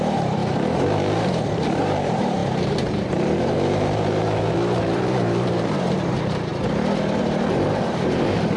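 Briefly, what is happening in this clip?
Big-valve, big-cam Tillotson 225 single-cylinder go-kart engine held at high revs through a lap of a dirt course.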